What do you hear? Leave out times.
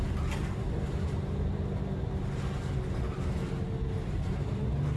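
The Cummins ISL 8.9-litre six-cylinder diesel of a New Flyer D40LF city bus running under way, heard from inside the bus, its engine note rising and falling with speed and gear changes.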